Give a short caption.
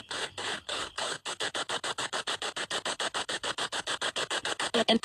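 Spirit box sweeping through radio frequencies.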